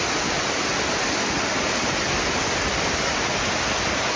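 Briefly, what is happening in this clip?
Ocean surf washing steadily onto a sandy beach, a continuous even wash of breaking waves.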